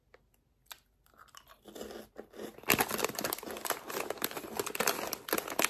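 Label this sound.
snack wrapper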